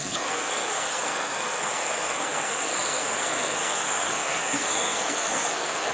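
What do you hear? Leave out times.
Summer forest ambience: a steady high-pitched insect hum with faint scattered bird chirps.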